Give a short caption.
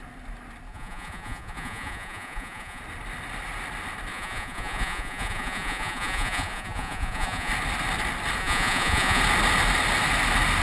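Downhill mountain bike ridden at speed, heard from a helmet-mounted camera: an even rush of wind on the microphone and tyre and frame noise.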